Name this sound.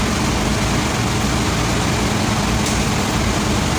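machine hum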